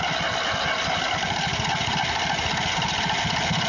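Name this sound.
engine starter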